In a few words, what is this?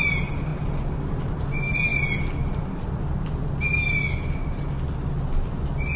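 owl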